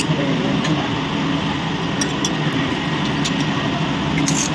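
A few faint clinks of stainless-steel spoons being set into steel tumblers, a slightly stronger one near the end, over a steady low hum.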